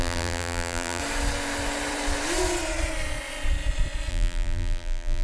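Quadcopter drone's propellers whining as it takes off, the pitch rising briefly about two and a half seconds in and then fading as it flies away. Wind buffets the microphone with a gusty low rumble.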